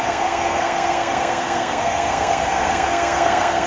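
Steady workshop background noise: a constant hum and hiss with a faint steady tone, and no distinct events.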